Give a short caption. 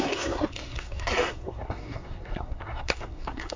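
Close-miked biting and wet chewing of chili-oil-soaked blood sausage: a dense, irregular run of mouth clicks and smacks.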